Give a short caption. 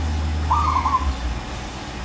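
Zebra dove (merbuk) cooing.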